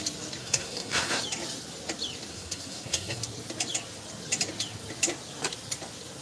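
Irregular metallic clicks and light knocks from a drum brake drum being worked by hand over the new brake shoes on a Toyota HiAce rear wheel.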